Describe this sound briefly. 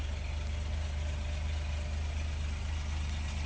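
The 2F inline-six engine of a 1977 Toyota FJ40 Land Cruiser idling steadily.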